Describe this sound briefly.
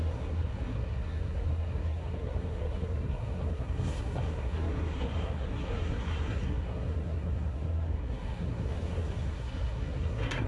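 Volvo EC210BLC excavator's diesel engine running under load as it digs, a steady heavy rumble with a whine that comes and goes.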